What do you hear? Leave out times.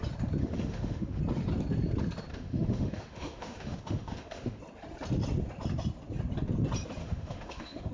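Heritage passenger train of wooden coaches rolling past, with a loud, uneven low rumble of the cars on the rails.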